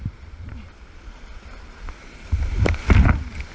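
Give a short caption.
Whitewater rapids rushing.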